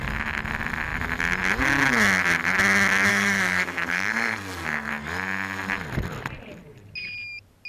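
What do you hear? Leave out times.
Tricopter motors and propellers whirring loudly as heard through the onboard camera, their pitch swooping up and down with the throttle through the manoeuvres.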